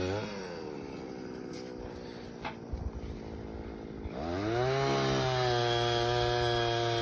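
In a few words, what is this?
engine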